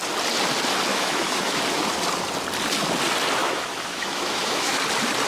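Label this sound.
waves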